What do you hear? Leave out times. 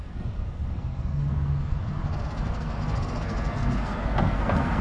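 A car driving past on the street.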